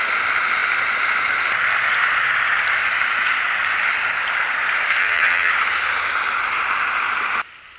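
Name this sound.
running water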